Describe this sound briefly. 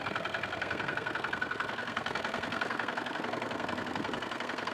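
Kubota ZT155 power tiller's single-cylinder diesel engine running with a fast, even knocking beat as it drags a loaded trailer through deep mud.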